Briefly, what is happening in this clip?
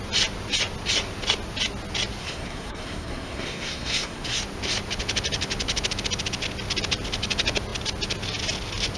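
Paper towel rubbing boiled linseed oil into a small hardwood block.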